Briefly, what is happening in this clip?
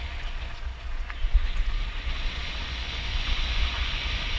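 Wind rumbling on a moving GoPro's microphone, with the hiss of bicycle tyres rolling over a gravel trail swelling and fading several times.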